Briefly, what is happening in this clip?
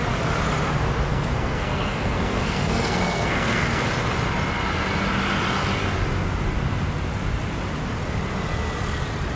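Street traffic from cars and motor scooters on the road alongside: a steady rumble of engines and tyres.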